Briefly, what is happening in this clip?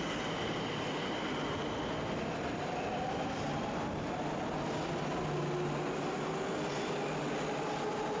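Nagoya Municipal Subway 2000 series train standing at the platform with its equipment running.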